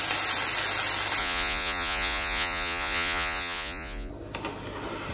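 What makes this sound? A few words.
frying pan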